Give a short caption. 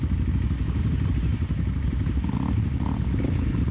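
Small motorcycle engine running steadily as the bike rides a rough off-road trail.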